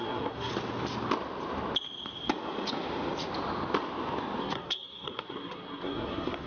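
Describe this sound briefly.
Tennis rally.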